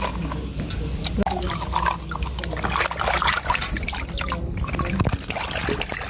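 Water sloshing and splashing as a hand swishes and scrubs a small plastic toy car under the water in a steel basin of muddy water.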